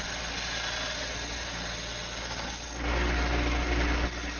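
Small bench belt sander running while a piece of brass held in locking pliers is ground against its belt, shaping a knife finger guard. A deeper hum comes in for about a second, starting about three seconds in.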